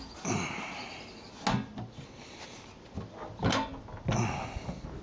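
Ernst Sorst & Co HR13 steel case being shut and handled: a few sharp metal clacks and knocks from its hinged lid and body, with softer rubbing between them.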